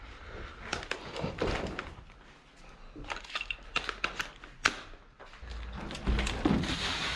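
Crunching and scraping footsteps on the broken plaster and debris of a ruined building, mixed with irregular clicks and knocks of gear handling. A single sharp crack about four and a half seconds in, and a low rumble near the end.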